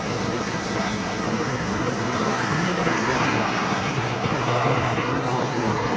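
A passing vehicle's engine noise: a steady rushing hum that grows louder toward the middle and eases off slightly near the end.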